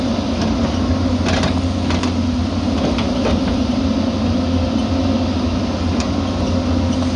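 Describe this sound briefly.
Hyundai 220LC crawler excavator's diesel engine running steadily under digging load, with a deep steady hum, while the bucket cuts into a dirt bank. Occasional short knocks and clanks from the bucket and arm.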